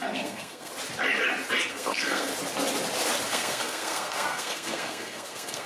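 Shiba Inu puppies yapping and whimpering, with a few short high yips in quick succession a little over a second in.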